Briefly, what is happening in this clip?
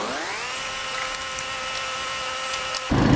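A steady machine-like whine made of several stacked tones.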